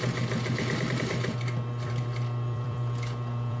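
Consew 230 industrial straight-stitch sewing machine stitching at a fast, even rate that is held down by a small pulley on its clutch motor. The stitching stops about one and a half seconds in, leaving the clutch motor humming steadily.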